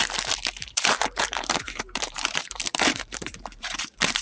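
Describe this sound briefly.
Foil wrapper of a 2017-18 Panini Prestige basketball card pack being torn open and crinkled by hand: an irregular run of sharp crackling and ripping with short pauses.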